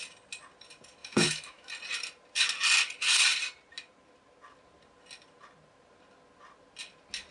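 Metal tension poles being handled and fitted together: a sharp knock about a second in, then a second or so of metal scraping as one pole slides inside the other, followed by scattered light clicks and taps.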